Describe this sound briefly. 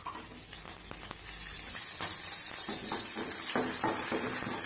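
Chopped green chillies sizzling in hot oil with tempering seeds in a kadai, crackling and spitting as they are stirred with a wooden spatula.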